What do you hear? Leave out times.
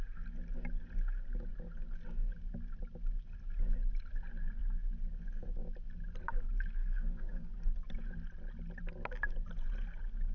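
Muffled underwater ambience: a steady low rumble with scattered clicks and ticks.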